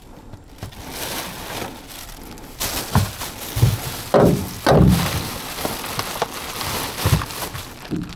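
Plastic bags crinkling and rustling as they are handled. There are two loud knocks about four and a half and five seconds in, followed by a few lighter clicks.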